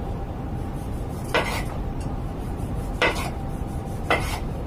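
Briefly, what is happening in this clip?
Kitchen knife cutting a rolled log of dough into rounds on a wooden table.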